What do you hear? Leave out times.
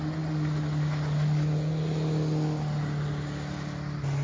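Mercury outboard motor on a water-jet drive pushing a small boat at speed, its engine note dipping and climbing several times as the throttle is eased and reopened.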